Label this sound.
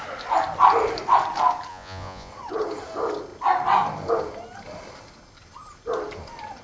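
puppy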